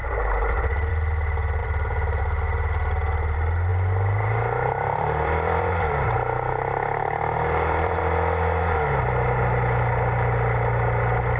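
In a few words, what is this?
motorcycle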